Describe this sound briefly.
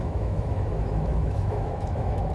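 Inside an MTR C-Train metro car running between stations: a steady rumble of wheels and running gear on the track.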